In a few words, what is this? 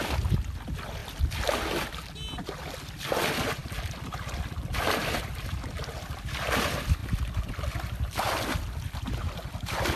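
water splashing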